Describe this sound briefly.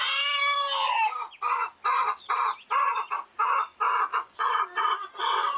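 Fowl calling loudly.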